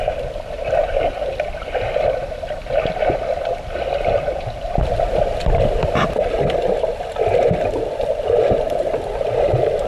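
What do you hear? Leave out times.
Underwater water noise heard through a submerged camera: a steady muffled rushing with scattered short knocks and thumps.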